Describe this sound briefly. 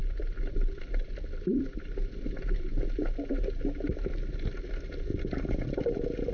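Water splashing against the camera at the surface.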